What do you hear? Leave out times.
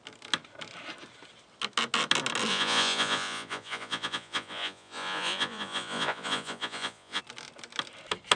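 Close handling sounds of lime bast rope and a log rafter being worked by hand.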